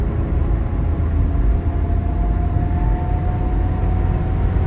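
Car cruising on a motorway, heard from inside the cabin: a steady low rumble of road and engine noise with tyre hiss.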